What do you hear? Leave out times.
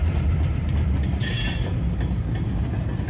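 Diesel freight locomotive passing close by with its engine running.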